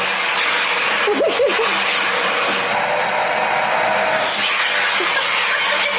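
Vacuum cleaner running steadily, with a high motor whine over a rush of air, as its brush head is drawn through a cat's fur. The whine rises a little in pitch about halfway through, then settles back.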